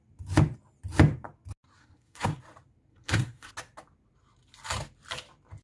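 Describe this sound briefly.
Chef's knife chopping through onion onto a plastic cutting board, about twenty sharp strokes at an uneven pace.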